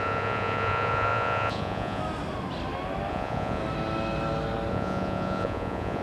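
Motor vehicle engines in street traffic, a steady pitched hum whose pitch dips and rises. The sound changes abruptly about one and a half seconds in and again about five and a half seconds in.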